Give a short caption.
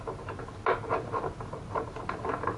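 Irregular light clicks, taps and clinks of metal hand tools and bolts being handled, with a few sharper knocks, over a faint low hum.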